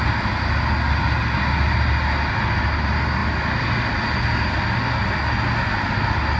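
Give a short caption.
Towboat's diesel engines running under load as it pushes a barge tow upriver: a steady, loud low throb with a rushing haze above it.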